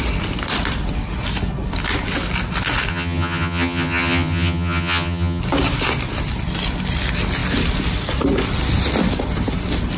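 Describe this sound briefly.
Hands crinkling and tearing thin white packaging wrap off a black zippered carrying case, in irregular rustles and short crackles.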